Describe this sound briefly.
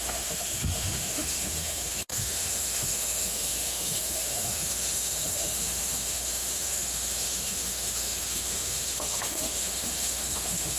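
Steady hiss of running water, like a kitchen tap left on.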